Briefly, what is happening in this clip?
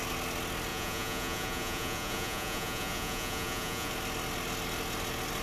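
A jet fuel truck's engine idling steadily, a constant low running note with no revving.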